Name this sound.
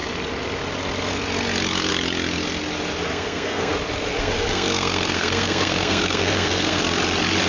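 kart engine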